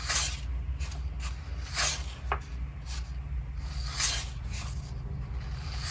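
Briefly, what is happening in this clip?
Pages of a large hardcover photobook being handled and turned by a white-gloved hand.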